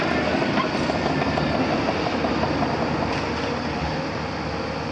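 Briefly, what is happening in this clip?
Cat 340F excavator working, its Cat C9.3 ACERT diesel running with a steady hydraulic whine over metallic rattling and clanking as the machine moves.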